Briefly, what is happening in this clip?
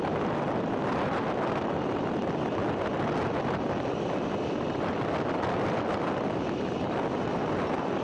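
Loud, steady wind noise rushing over the microphone of a phone filming from a moving vehicle, mixed with the vehicle's road noise.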